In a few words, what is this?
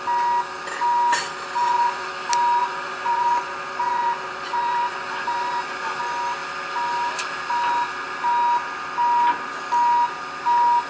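crane alarm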